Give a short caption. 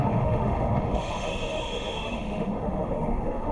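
Scuba diver breathing through a regulator, heard underwater: two long spells of low bubbling from exhaled air, each with a short hiss of an inhale through the regulator, and fainter hisses in between.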